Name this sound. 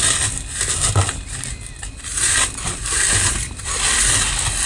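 chilli crushing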